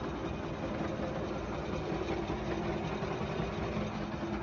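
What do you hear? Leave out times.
Metal-turning lathe running steadily, its four-jaw chuck spinning a diesel piston, an even mechanical hum with a steady hiss over it. An abrasive pad is held against the spinning piston to scrub off carbon.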